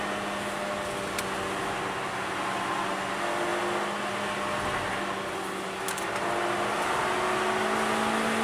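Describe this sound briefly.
Suzuki Swift Sport's four-cylinder engine running at speed under load, heard from inside the cabin over steady road and wind noise.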